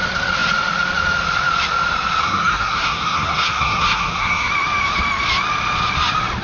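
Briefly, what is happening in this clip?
A toy radio-controlled monster truck's electric motor and gears whine as it drives over grass. The pitch drops and recovers several times as it slows and speeds up.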